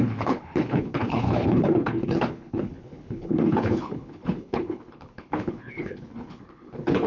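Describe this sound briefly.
A dog scratching, pawing and biting at a cardboard box with a noise-making ball shut inside: irregular cardboard scrapes, knocks and clicks, busy almost throughout with short lulls.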